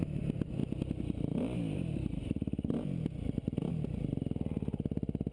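Dirt bike engine, heard close up from the rider's helmet, revving up and easing off a few times as the bike slows, then settling into a steady idle with an even, rapid pulse about two-thirds of the way in.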